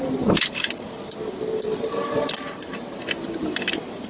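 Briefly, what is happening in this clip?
Metallic clinks, scrapes and jingles of lug nuts and tools at a pickup truck's wheel hub as the wheel is taken off.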